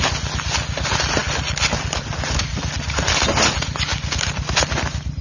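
Irregular clicks and rustles of a wire-mesh box trap and the woven plastic sack under it being handled, over a steady low rumble.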